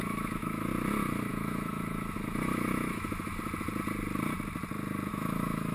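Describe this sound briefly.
2006 Honda CRF250R's single-cylinder four-stroke engine running as the dirt bike is ridden, its revs rising and falling over and over, heard from the rider's helmet.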